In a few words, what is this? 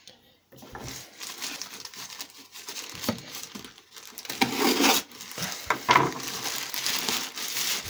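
plastic bag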